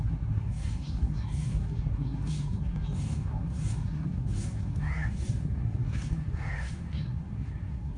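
A crow cawing twice near the middle, over a steady low hum and a regular swishing that repeats about every two-thirds of a second.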